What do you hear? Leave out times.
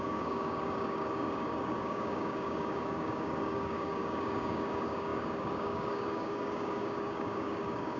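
Sur-Ron X electric dirt bike riding at a steady cruising speed: a steady electric drivetrain whine, its pitch drifting a little with speed, over tyre and wind noise.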